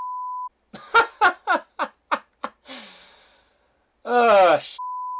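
A steady one-second censor bleep, then a quick run of about seven short sharp sounds, a brief hiss, and a loud man's shout, cut off by a second, shorter bleep near the end.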